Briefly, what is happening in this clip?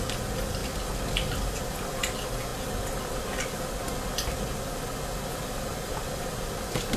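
Close-up eating sounds of a spicy braised rabbit head: wet chewing and smacking, with scattered short clicks as the meat is pulled from the bones.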